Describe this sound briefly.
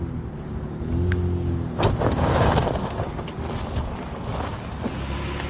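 A 2020 Honda Ridgeline's 3.5-litre V6 pulling under load as the truck crawls up a steep dirt hill, its pitch rising and falling with the throttle.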